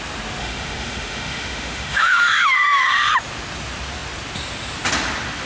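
A woman's short, loud, high-pitched scream lasting about a second, over a steady hiss.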